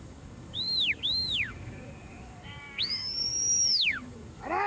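Sheepdog handler's whistle commands to a working dog: two short notes that rise and fall, then a long high note held for about a second before dropping away. A sheep bleats once near the end.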